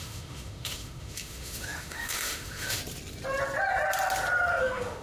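A rooster crowing once, a single call about a second and a half long that starts about three and a half seconds in and drops away at its end. A couple of sharp clicks sound a little before and during it.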